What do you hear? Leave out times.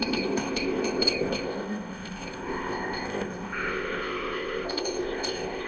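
Cattle mooing over a steady clanking of cowbells.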